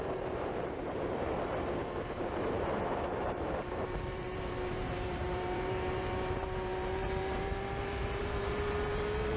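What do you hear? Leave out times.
Yamaha R6's inline-four engine running at steady cruising revs. Its note creeps up and steps down slightly a few times.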